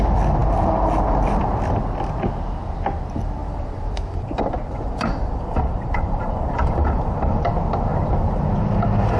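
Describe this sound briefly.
Hands handling a car's plastic radiator fan shroud assembly: scattered light clicks and knocks with bouts of rustling, over a low steady hum.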